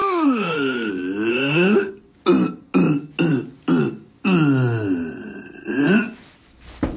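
A man making wordless vocal sounds: one long sound whose pitch slides down and back up, then several short ones, then a long falling one.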